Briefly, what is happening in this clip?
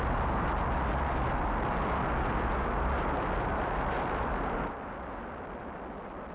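Rocket main engines firing at liftoff: a loud, steady rumble with a heavy deep low end.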